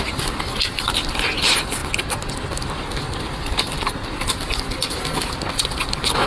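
Eating sounds: braised meat torn from the bone by plastic-gloved hands and chewed, an irregular scatter of small wet clicks and smacks with the crinkle of the gloves.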